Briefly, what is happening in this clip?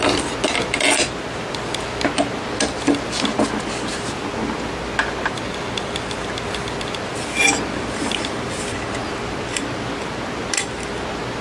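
Metal housing parts of a Hitachi Koki electric polisher being handled and fitted together during reassembly: scattered light clicks and taps.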